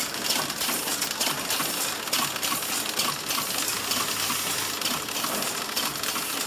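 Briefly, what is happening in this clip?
Horizontal flow wrapping machine running, a dense clatter of clicks and rattles as switch panels pass through in film.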